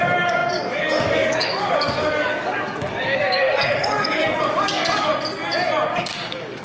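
A basketball bouncing on a hardwood gym floor as it is dribbled, with sharp knocks scattered through and one louder knock about six seconds in. Many voices of players and spectators call out at once, echoing in the gym.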